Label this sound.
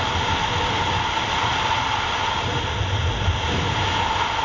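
motorcycle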